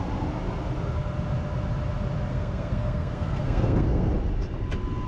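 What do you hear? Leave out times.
Ford F550's turbodiesel V8 idling steadily.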